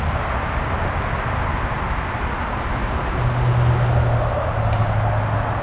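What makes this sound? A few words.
creek water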